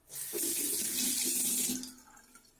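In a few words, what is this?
water tap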